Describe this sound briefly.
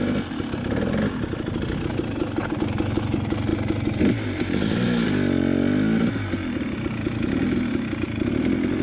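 Dirt bike engine running under way, its pitch rising and falling with the throttle.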